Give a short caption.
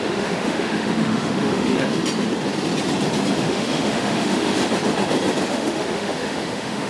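Freight cars of a Norfolk Southern manifest train rolling past at a crossing: a steady rumble of steel wheels on rail, with repeated clicking as the wheels cross the rail joints.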